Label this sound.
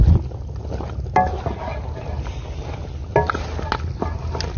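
stirring pot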